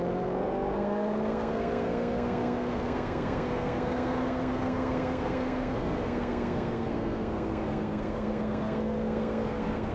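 Suzuki Hayabusa's inline-four engine pulling up through the revs for about two seconds, then holding a nearly steady pitch at highway speed, with heavy wind rush over the microphone.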